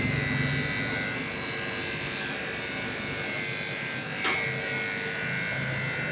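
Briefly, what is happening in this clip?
Electric dog grooming clippers running steadily with a constant motor hum, with one sharp click late on.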